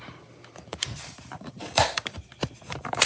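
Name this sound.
phone handling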